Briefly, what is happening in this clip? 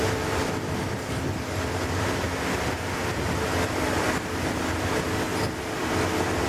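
Volvo double-decker bus's diesel engine and drivetrain heard from inside the lower deck while cruising, a steady drone with a low hum and a higher whine over road noise.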